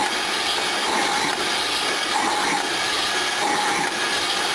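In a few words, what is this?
lid making machine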